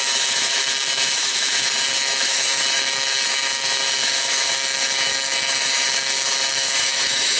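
AC TIG welding arc on aluminum held at too long an arc length, giving a steady, really loud and raspy buzz. That raspy sound is the sign of an arc held too long.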